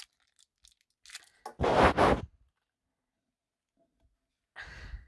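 Clear plastic wrapper being torn and crinkled off a Bakugan toy by hand: small crackles, then a loud double crinkle about two seconds in and another near the end.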